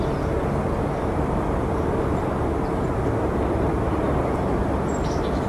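A steady low rumbling noise with a faint hum in it.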